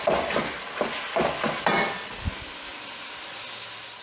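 Ground beef sizzling as it browns in an enamelled cast-iron pot, stirred with a wooden spoon that knocks against the pot several times in the first two seconds. The sizzle then runs on steadily and fades toward the end.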